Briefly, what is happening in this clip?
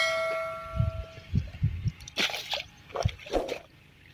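A hoe blade chopping and dragging through wet mud in an irrigation furrow: a scattering of short knocks and squelches.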